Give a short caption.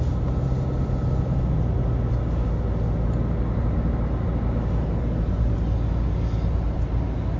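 Steady low rumble of a car's engine and tyres on the road, heard from inside the cabin.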